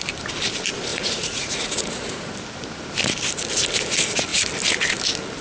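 Hands handling and turning small cardboard firecracker tubes close to the microphone: scattered light rustles, crinkles and clicks, in a cluster at the start and another from about two and a half to four and a half seconds in.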